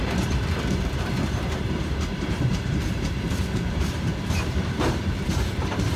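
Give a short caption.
Railway tank wagons of a freight train rolling past at speed: a steady rumble of wheels with clickety-clack over the rail joints and a faint high whine. A few sharp clanks stand out.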